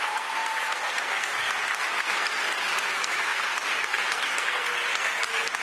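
Audience applauding, dense and steady, with a few faint voices calling out over the clapping.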